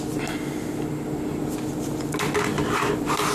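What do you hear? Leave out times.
Smartphones being handled and set down on a tabletop.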